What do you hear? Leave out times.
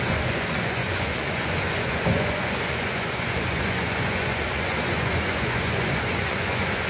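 Steady heavy rain falling on a garden in a thunderstorm, an even hiss with a low rumble underneath.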